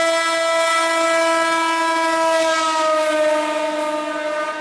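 Horn of an Indian Railways electric inspection car sounding one long, loud blast as the car passes close by, its pitch dropping slightly a little past the middle as it goes past.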